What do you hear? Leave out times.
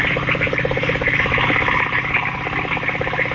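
Dense, continuous chorus of calling frogs and insects, a fast flickering chirr throughout, with a steady low hum underneath.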